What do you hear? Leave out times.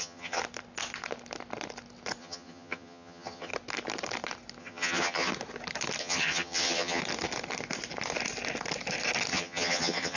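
Clear plastic bags around squishy foam toys crinkling in irregular bursts as hands pick up and handle the packaged toys.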